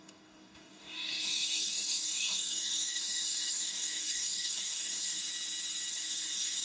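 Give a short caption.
Opened HP MAP3367NC 10,000 RPM SCSI hard drive powered on with its lid off. After a few faint clicks.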